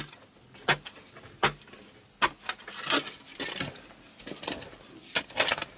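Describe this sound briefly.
Digging in packed clay soil by hand.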